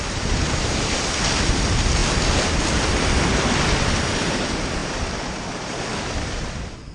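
Sea surf breaking over rocks and foaming around a sea kayak: a steady rushing of whitewater that drops off abruptly near the end.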